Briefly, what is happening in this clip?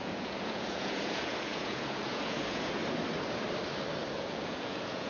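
Road traffic passing on a wet road.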